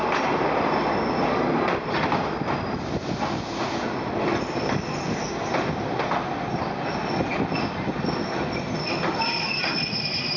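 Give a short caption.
Passenger train rolling slowly past alongside the platform.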